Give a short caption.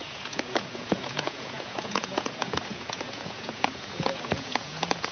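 Steady rainfall on forest leaves and rock, with many sharp, irregular drop impacts over an even hiss.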